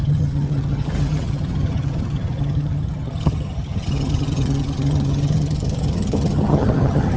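Pickup truck engines rumbling at low speed as a truck cruises past, with the pitch rising slightly a couple of times as it pulls on. There is a single sharp click about three and a half seconds in.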